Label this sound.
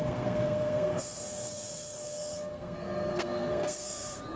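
tram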